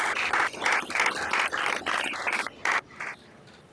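Audience applauding, a dense run of claps that dies away about three seconds in.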